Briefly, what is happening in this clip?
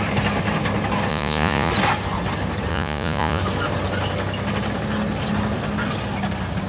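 Heavy tracked earthmoving machines, a Komatsu PC450 excavator and a Cat bulldozer, working with their diesel engines running steadily. Short, high-pitched squeaks come and go over the engine sound.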